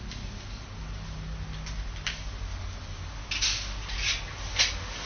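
Plastic wrapping on a soundbar being cut open and handled: a couple of light clicks, then three short crinkling rustles in the second half, over a steady low hum.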